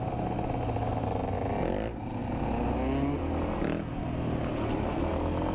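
Yamaha XT250's single-cylinder four-stroke engine pulling under throttle while the bike is ridden. The engine pitch climbs and drops back twice, about two and four seconds in, as the revs rise and fall.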